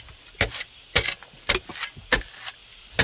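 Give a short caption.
Short-handled metal digging blade chopping into a hard clay bank, hollowing out a round hole.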